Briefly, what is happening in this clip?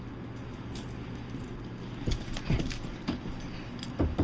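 Metal tags on a dog's collar jingling as a black Labrador plays, with scattered small clicks throughout.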